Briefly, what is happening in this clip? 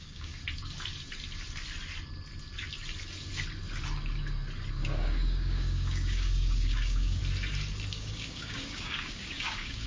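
Water running from a garden hose and splashing onto a concrete floor and a king cobra's body as the snake is rinsed, with scattered small splashes and knocks.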